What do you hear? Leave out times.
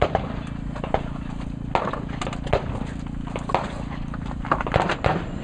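Rifle gunfire: sharp cracks scattered through.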